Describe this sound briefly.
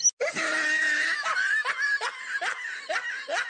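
A high, wavering squeaky sound.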